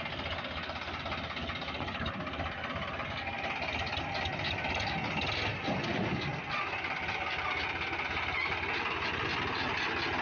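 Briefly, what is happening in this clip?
Powertrac 439 tractor's three-cylinder diesel engine running steadily.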